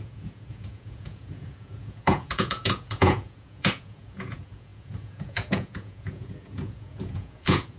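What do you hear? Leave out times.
Irregular sharp metallic clicks and taps of a lock pick and an Allen-key tension wrench working inside a pin-tumbler lock cylinder, some in quick clusters, others single.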